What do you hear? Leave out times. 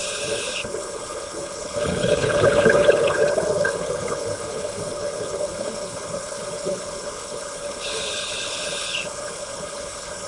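Scuba diver breathing through a regulator underwater.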